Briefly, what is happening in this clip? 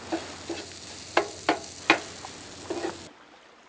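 Eggs and diced steak sizzling on a griddle over a Coleman two-burner propane stove, with a metal spatula clicking and scraping against the griddle several times.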